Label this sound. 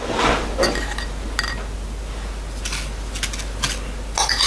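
paper towel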